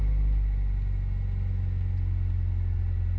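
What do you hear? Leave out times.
1997 Acura Integra's 1.8-litre four-cylinder engine starting: a few clicks.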